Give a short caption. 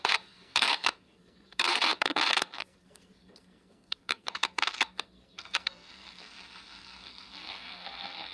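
Sokol 310 pocket AM transistor radio's speaker putting out static: sharp clicks and loud crackling bursts as its slide band switch is worked back and forth.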